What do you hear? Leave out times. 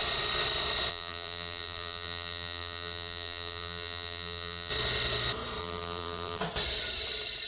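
1953 Delta Rockwell Homecraft drill press running, its repulsion-induction motor and belt-driven spindle giving a steady hum and whine, a little rough, while a twist bit drills into a pine board.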